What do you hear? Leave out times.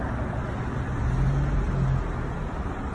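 Gas-station forecourt noise while fuel is pumped into a car: a steady low rumble and hiss.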